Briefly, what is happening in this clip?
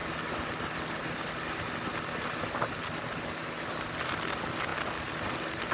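Outboard motor pushing an inflatable boat along at a steady note over a hiss of water.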